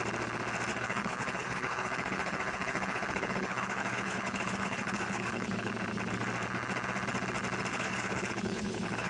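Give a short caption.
Motor scooter engine running as it rides through traffic, its note changing with the throttle several times, over a steady hiss of wind and road noise.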